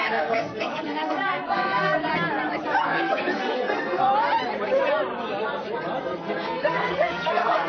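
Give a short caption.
Many people talking at once: loud, overlapping chatter of a crowd of voices.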